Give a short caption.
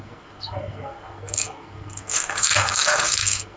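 Dry whole urad dal (black gram) being poured onto a steel plate, a rattling hiss of small grains landing in two spells.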